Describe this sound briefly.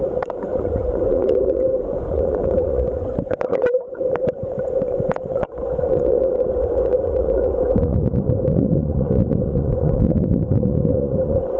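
Muffled underwater sound picked up by a submerged camera.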